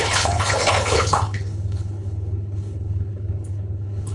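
Bathwater splashing and running off a hand as it is lifted out of the bath, for about a second and a half, then a few faint drips over a steady low hum.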